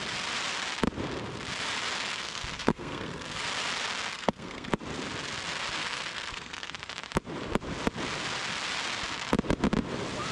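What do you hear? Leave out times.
Aerial fireworks display.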